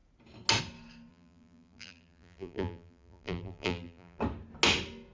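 Metal parts and tools knocked and set down during rear wheel bearing work on a drum brake: about seven sharp metallic knocks at uneven intervals, the loudest about half a second in and near the end, a couple leaving a brief low ringing.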